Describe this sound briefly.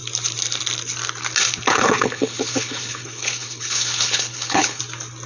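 Clear plastic zip-top bags of jewelry crinkling and rustling as they are handled.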